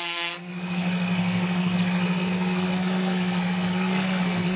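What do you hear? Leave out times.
Brushless motors of a DJI F550 hexacopter spinning without propellers, a steady electric motor hum with a whine in its overtones.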